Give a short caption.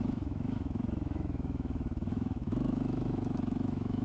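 Honda CT125 Hunter Cub's single-cylinder four-stroke engine running steadily at low trail speed. Its pitch rises and falls as the throttle is opened and eased.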